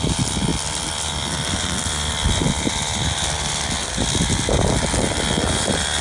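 Harness-slung petrol weed eater (brushcutter) running steadily at high revs while mowing weeds in the vineyard row, with a few brief louder moments.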